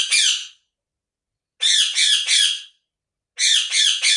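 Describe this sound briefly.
Indian ringneck parakeet calling.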